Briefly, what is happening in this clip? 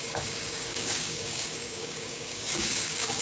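Eggplant slices sizzling on a hot cast-iron grill pan.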